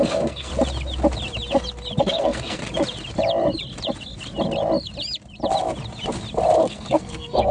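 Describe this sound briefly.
A broody hen clucking in short, repeated calls while a crowd of young chicks peep continuously in high, quick chirps around her.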